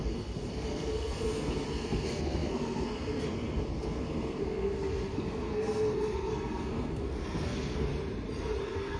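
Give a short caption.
ScotRail multiple-unit passenger train pulling out, with a steady low rumble and a steady mid-pitched hum from its running gear.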